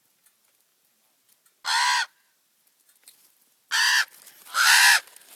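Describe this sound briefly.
Common ravens calling with harsh caws while squabbling on the ground.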